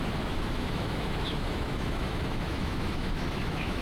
太麻里溪, Xitou, Taimali Township - On the river bank
On the river bank, Chicken crowing, Stream sound, Bird call
Binaural recordings, Sony PCM D100+ Soundman OKM II
Taimali Township, Taitung County, Taiwan